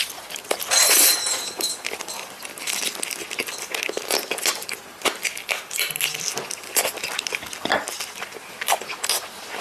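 Close-miked biting and chewing of a cola-braised chicken drumstick, meat pulled off the bone with crunchy cartilage: a run of sharp wet clicks and crunches, with a longer tearing sound about a second in.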